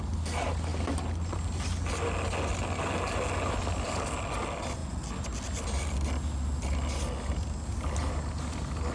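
Radio-controlled scale rock crawler climbing a rock slab: its electric motor and gearbox whirring and its tyres scraping on the stone, with one sharp click about a second in.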